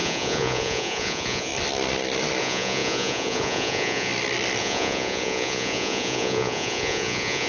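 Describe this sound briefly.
Several car and motorcycle engines running and revving together as the vehicles circle the wooden wall of a well-of-death drum: a continuous, loud mix of engine notes whose pitches keep rising and falling against one another.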